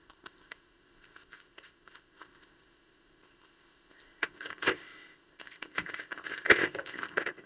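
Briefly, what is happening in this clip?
Small plastic powder jars and a makeup-style brush being handled on a glass craft mat: scattered light clicks and taps.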